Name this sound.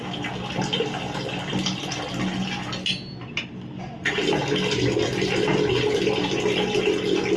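running water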